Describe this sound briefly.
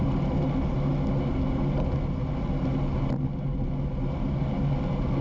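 Steady rumble of a bicycle rolling along a paved trail, with wind and road noise on a bike-mounted camera and a constant low hum running under it.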